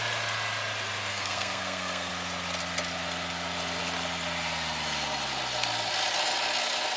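Electric winch on an off-road SUV's front bumper hauling the vehicle up a slope on its cable, a low hum that sinks slowly in pitch under load and stops about six seconds in, with the vehicle's engine running underneath.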